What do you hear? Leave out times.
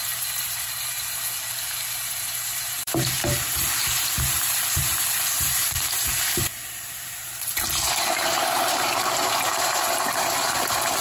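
Crushed ginger and garlic sizzling in hot oil in a non-stick wok.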